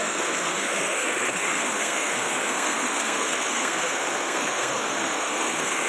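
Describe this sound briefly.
Heavy tropical downpour: a loud, steady hiss of rain falling on concrete and on standing water.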